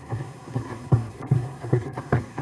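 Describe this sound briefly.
A hand dabbing and tapping at a paper-and-chipboard craft layout and small metal tins on a tabletop.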